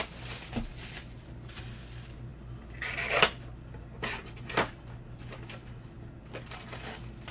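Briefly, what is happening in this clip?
A cardboard trading-card hobby box being opened and its foil card packs handled and stacked: scattered taps, clicks and crinkling rustles.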